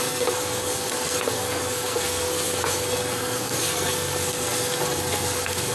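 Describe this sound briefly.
Minced garlic sizzling in hot oil in a nonstick frying pan as it is sautéed, over a steady hum.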